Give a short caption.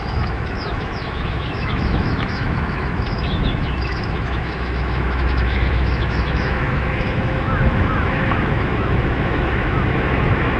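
KiHa 183 series diesel train approaching, its engine and wheel noise growing steadily louder. Small birds chirp repeatedly high above it.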